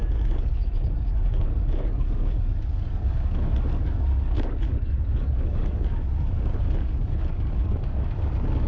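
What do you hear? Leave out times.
Steady wind rumble buffeting a GoPro's microphone while riding a fixed-gear bicycle, over a hiss of tyre and street noise.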